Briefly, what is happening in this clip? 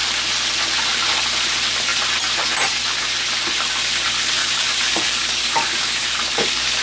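Chicken leg quarters frying in hot oil: a steady sizzle.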